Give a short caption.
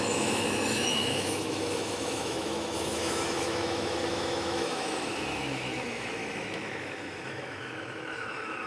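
Table saw running with its blade tilted to 45 degrees.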